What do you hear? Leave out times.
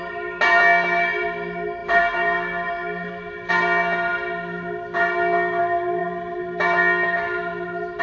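A large bronze church bell tuned to F3, cast by Achille Mazzola in 1928 and weighing about 689 kg, is swung alone in the Tyrolean style.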